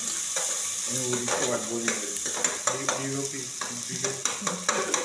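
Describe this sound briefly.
Steel ladle scraping and clinking against an aluminium pot while sliced onions are stirred as they fry, over a steady sizzle.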